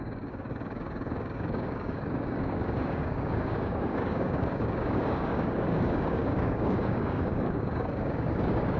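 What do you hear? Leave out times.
Sport quad (Yamaha Raptor 700R) riding along a dirt trail, its engine buried under heavy wind buffeting on the microphone.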